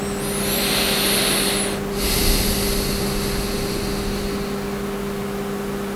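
A person's breath close to the microphone, a soft inhale-like swell with a faint whistle, then a sudden exhale about two seconds in that fades away, over a steady low electrical hum.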